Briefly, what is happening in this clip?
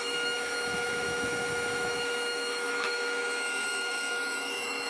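Powermatic cabinet table saw running with a steady whine, along with the shop dust collector. It rips 3/4-inch particle board, and the cutting noise swells and fades as the board is fed through the blade.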